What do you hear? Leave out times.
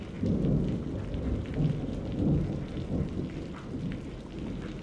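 Gravity-feed airbrush spraying paint.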